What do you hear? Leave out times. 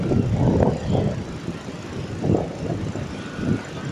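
Wind buffeting the microphone of a camera carried on a moving bicycle.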